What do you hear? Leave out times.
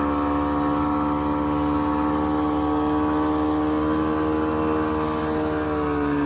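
A 2002 Johnson 50 hp two-stroke outboard running under way at speed, over the rush of its wake.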